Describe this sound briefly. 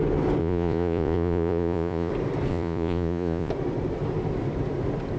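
Car cabin noise while driving slowly up a narrow mountain road: a steady low engine and tyre rumble.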